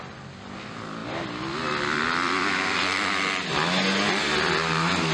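Engines of 250cc motocross bikes revving on the track, the pitch rising and falling with the throttle. It grows louder from about a second in.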